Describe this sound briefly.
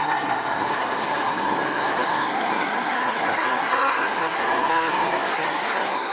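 Several racing speedboats' engines running hard at high revs, their pitch wavering and shifting as the boats throttle through turns and pass one another.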